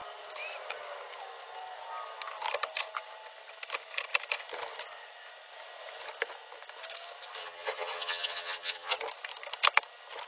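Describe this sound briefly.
Sped-up workshop sounds of a computerized sewing machine being taken apart: short whirs of a cordless screwdriver backing out screws, and quick clicks and clatter of plastic covers and tools.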